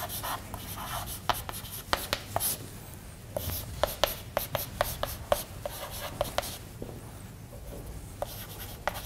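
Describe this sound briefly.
Chalk writing on a blackboard: faint clusters of taps and scratchy strokes, with short pauses between words.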